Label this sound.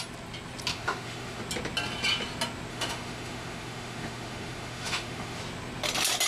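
glass jars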